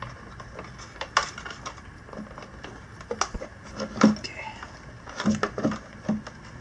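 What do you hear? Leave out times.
Scattered clicks and light knocks as a sealed lead-acid scooter battery's plastic case and its wires are handled and pressed into the metal battery tray of an electric scooter frame.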